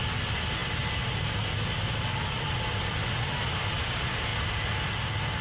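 Heavy diesel farm machinery running steadily: a low engine drone with a constant hiss over it and a faint steady whine.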